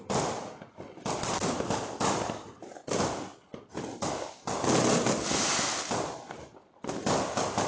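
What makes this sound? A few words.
firecrackers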